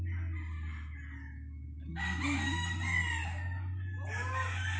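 Roosters crowing: a faint crow early on, then two louder crows about two seconds apart, over a steady low hum.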